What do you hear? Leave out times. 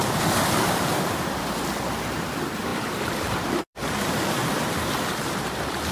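Sea waves breaking and splashing over shoreline rocks.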